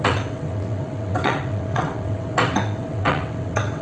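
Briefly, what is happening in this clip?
Metal spoon clicking against a small glass bowl while stirring foaming baking powder and milk.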